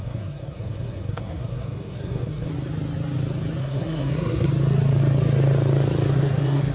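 A motor vehicle's engine running steadily, growing louder past the midpoint and easing slightly near the end, as if the vehicle is passing by.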